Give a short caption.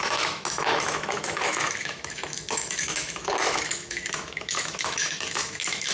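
Lace bobbins clicking and clattering against one another in quick, irregular runs as pairs are worked and pulled taut on a bobbin-lace pillow.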